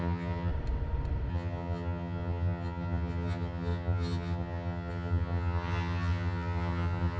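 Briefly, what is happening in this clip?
Diesel locomotive running under way, heard from the cab.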